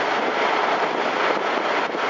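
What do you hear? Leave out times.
Steady rushing noise on board the car ferry Kuniga: wind buffeting the microphone over the running noise of the ship.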